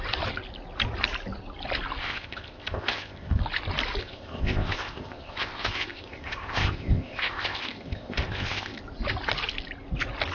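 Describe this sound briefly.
Kayak paddle strokes.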